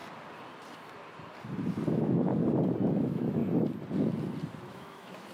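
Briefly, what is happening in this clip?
Buffeting rumble on the phone's microphone.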